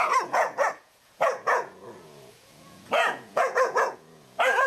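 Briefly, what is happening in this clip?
Berger Picard puppy barking in repeated bursts of several sharp, high barks.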